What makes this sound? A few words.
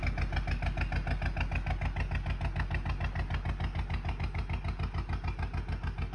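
boat engine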